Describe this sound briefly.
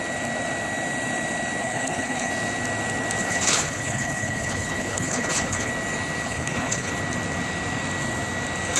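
BioLite CampStove's small electric fan running on its high setting, a steady high whine over the rush of the wood fire it blows air into. A few sharp clicks of a metal fork against the grill grate.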